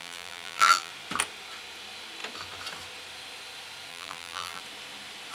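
Metal parts clinking as a 15 mm steel linear rail is lifted off a 3D printer's Y carriages: one sharp clink about half a second in, another half a second later, then a few lighter clicks.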